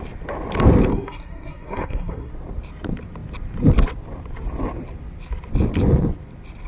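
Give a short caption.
Estes E12-4 model rocket motor firing at liftoff.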